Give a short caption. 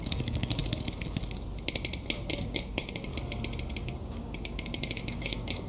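Fingernails tapping and clicking on a small hand-held object close to the microphone.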